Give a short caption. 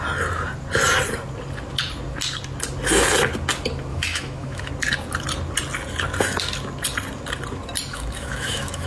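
Eating snails: wet chewing and small clicks of shell and fingers, broken by a few short noisy sucks as the meat is drawn out of the shells.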